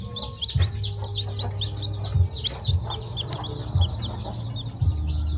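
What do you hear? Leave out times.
Newly hatched chick peeping.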